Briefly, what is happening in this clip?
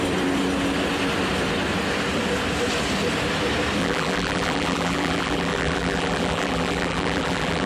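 A convoy of PKP Cargo electric locomotives, ET22 and twin-section ET41 units, approaches and passes close by on the track.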